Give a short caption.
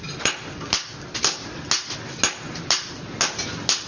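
Hand forging.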